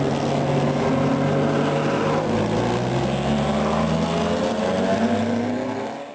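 Race car engine running with a steady pitch that dips about halfway through and then climbs again as it revs. The sound cuts off suddenly near the end.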